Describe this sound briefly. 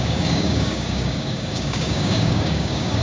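City bus engine running close by with a steady low rumble, with road traffic behind it.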